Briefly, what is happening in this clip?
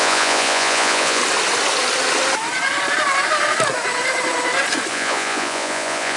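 Stream water running over rocks, with the small electric motor and drivetrain of a Cragsman Pro 1/8-scale RC crawler whining on top, its pitch wandering up and down with the throttle.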